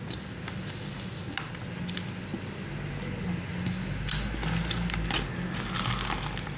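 Mostly quiet chewing of a salami sandwich, with a few soft crinkles of its white paper wrapper. The crinkling picks up near the end as the wrapped sandwich is raised for another bite.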